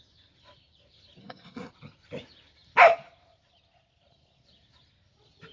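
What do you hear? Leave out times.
A dog making short sounds now and then, irregularly spaced.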